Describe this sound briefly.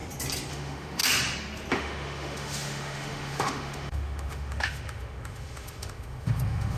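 Kitchen handling sounds.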